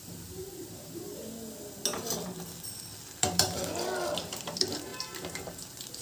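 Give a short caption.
Hot oil sizzling as freshly fried gulab jamuns are lifted out and slid into hot sugar syrup, with several clinks of a wire spider strainer against the steel pot.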